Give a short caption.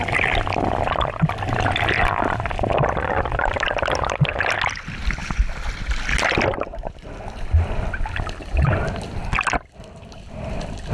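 Water heard underwater through a camera housing.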